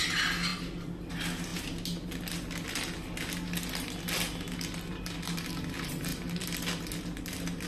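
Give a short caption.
Small metal parts of a soldering iron stand being handled.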